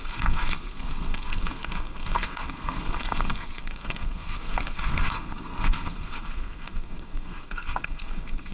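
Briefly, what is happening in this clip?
Skis running downhill through fresh snow.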